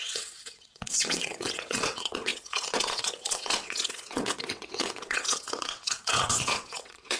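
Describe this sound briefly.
Close-miked crunching and chewing of frozen jelly tanghulu: the hard sugar-syrup shell cracking between the teeth as the jelly is bitten and chewed, in dense runs with a few short pauses.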